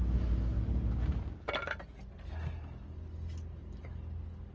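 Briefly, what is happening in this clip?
Cooking pots and utensils clinking and knocking.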